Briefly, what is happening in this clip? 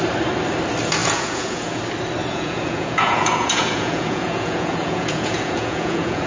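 Metal hand tools and parts clinking against a steel bench vise: a few sharp, separate clinks.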